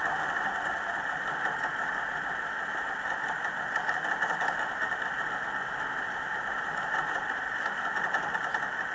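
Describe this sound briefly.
Onboard sound of a dirt-track Modified race car's engine running hard on track, its note rising and falling with the throttle.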